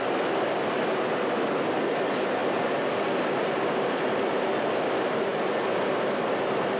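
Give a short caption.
A few light knocks.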